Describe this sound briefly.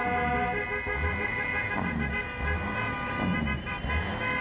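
Many truck air horns and car horns honking at once in long, overlapping blasts.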